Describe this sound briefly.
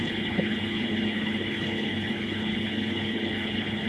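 Steady background hum with several held tones under an even hiss, like a machine or electrical hum, holding level throughout.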